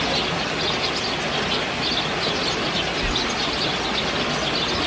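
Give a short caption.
Steady rushing of a flowing river, with birds chirping over it throughout.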